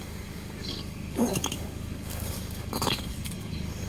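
Broken concrete slabs and rubble knocking and scraping as they are shifted by hand, twice, the second louder, about one and a half seconds in and about three seconds in, over a steady low hum.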